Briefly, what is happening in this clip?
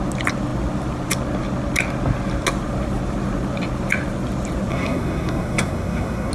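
Close-up chewing of a mouthful of cornstarch.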